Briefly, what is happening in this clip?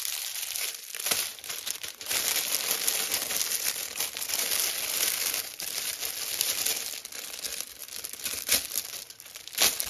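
Clear plastic packaging bag crinkling and crackling as hands handle it and slide a book out of it, with many sharp crackles.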